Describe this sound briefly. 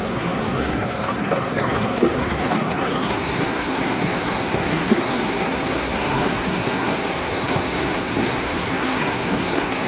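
Mountain river water rushing steadily.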